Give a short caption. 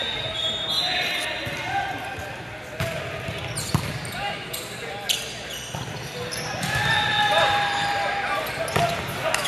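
Indoor volleyball play in a gym hall: players calling out and chattering, short high squeaks of sneakers on the court floor, and sharp smacks of the ball being hit, echoing in the large hall.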